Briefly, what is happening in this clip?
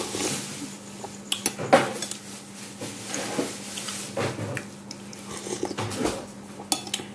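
Metal spoon clinking and scraping against a ceramic plate in scattered short knocks, with a few short sounds that fall in pitch.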